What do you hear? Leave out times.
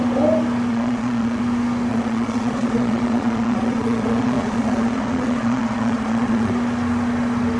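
A steady hum with a single low, unchanging tone, like a machine or electrical appliance running. Faint, indistinct voices come and go in the background.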